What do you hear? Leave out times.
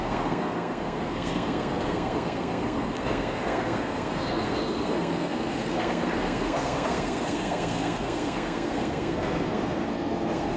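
Subway train running through the station: a loud, steady rumble of steel wheels on the rails.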